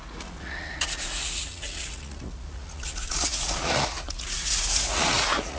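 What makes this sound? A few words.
frost eating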